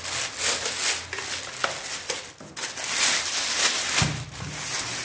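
Clear plastic dust bag crinkling and rustling as it is pulled off a 12-inch subwoofer, with a dull thump about four seconds in.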